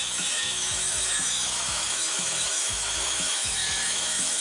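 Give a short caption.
A knock-off DeWalt-branded 185 mm corded circular saw running at full speed and cutting through half-inch marine plywood: a steady whine over continuous sawing noise.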